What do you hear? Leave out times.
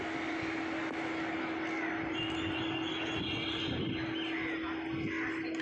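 Open-air cricket-ground ambience with distant voices and a steady low hum.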